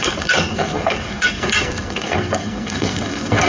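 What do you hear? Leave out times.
A metal utensil scraping and clinking irregularly against a stainless saucepan as a flour-and-curry roux is stirred, over a faint sizzle from the pan.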